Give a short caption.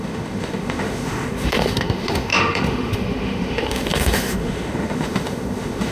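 Handling noise.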